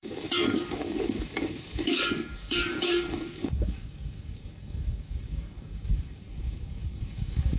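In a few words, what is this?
stirring onions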